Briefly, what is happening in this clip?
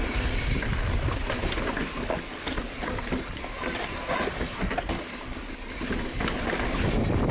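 Mountain bike descending a rough dirt trail.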